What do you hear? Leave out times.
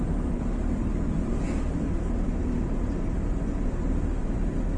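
A moving car's engine and road noise, a steady low rumble.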